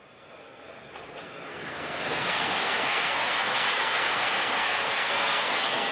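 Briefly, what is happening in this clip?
E5 series Shinkansen coming out of a tunnel hood and passing at high speed.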